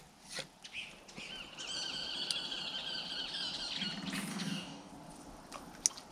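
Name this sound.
fishing reel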